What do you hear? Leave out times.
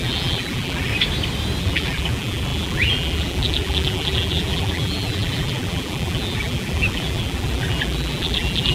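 Many small birds chirping and calling together.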